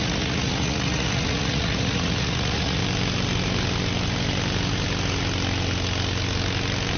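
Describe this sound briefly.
Tractor diesel engines running steadily, as in a tractor tug-of-war where the machines pull against each other under load. The engine note drifts slightly in pitch without stopping or changing much.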